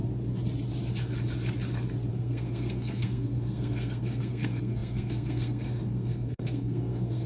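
Banana leaves crinkling and rustling in light, scratchy ticks as hands fold a leaf wrapper, over a steady low hum.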